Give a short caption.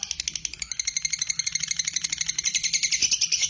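Fischer's lovebird calling.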